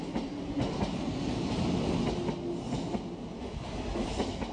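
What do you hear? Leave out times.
A 485-series electric train pulling out and passing close by, its running note rising in pitch as it gathers speed.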